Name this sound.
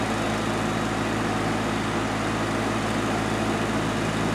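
fire engine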